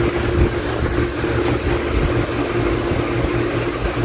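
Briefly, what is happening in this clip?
A steady low hum with a faint steady tone above it, and a few faint clicks from handling the batteries and wiring inside the radio chassis.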